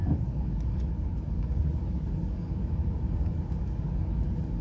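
Airbus A320 cabin noise while taxiing after landing: a steady low rumble from the idling jet engines and the wheels rolling over the taxiway.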